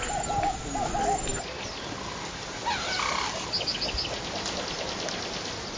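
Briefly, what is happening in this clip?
Outdoor bird ambience.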